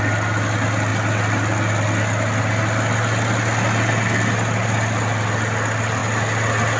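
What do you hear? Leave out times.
Tracked rice combine harvester running steadily while it cuts and threshes paddy: a constant engine hum under the broad, even whirr of the cutting and threshing machinery.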